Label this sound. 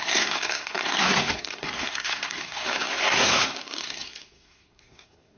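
packaging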